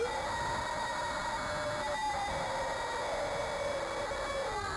Sound effects > Other
Distorted Scream
Horror, Scream